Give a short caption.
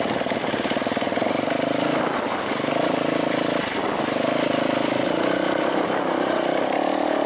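Dirt bike engine running under throttle while riding up a dirt trail climb.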